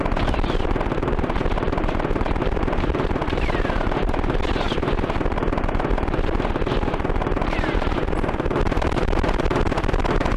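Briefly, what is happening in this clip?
Automatic gunfire in one long unbroken burst, very loud.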